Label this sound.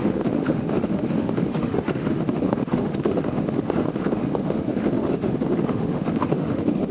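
wind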